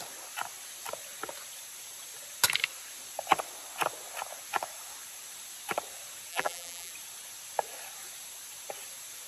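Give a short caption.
Chef's knife chopping red chilli peppers on a wooden cutting board.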